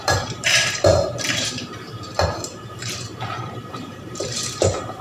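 Soaked, drained urad dal being tipped by hand from a stainless steel pot into a steel mixer-grinder jar: scattered clinks of steel against steel, with the wet lentils rustling as they slide in.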